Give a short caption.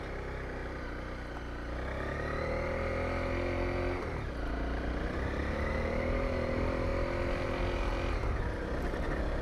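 Honda CRF250L single-cylinder motorcycle engine under way through a sandy dry-riverbed crossing, over a steady low rumble.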